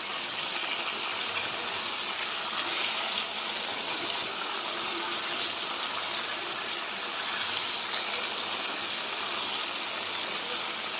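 Round potato slices shallow-frying in hot oil in a pan, a steady even sizzle.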